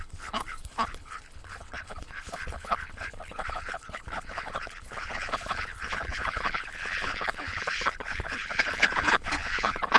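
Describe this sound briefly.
A flock of mallards and domestic ducks quacking continuously at close quarters, many calls overlapping.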